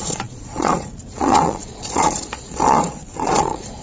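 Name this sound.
transmission gear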